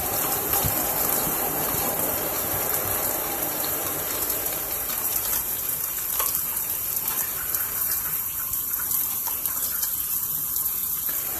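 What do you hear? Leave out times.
Shower spray running onto wet boots and the tub floor, a steady hiss of falling water.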